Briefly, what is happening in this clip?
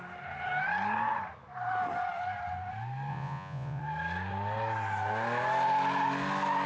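Drift cars sliding through a corner, one after another. The engines rev hard and rise and fall with the throttle over tyre squeal from the spinning rear wheels.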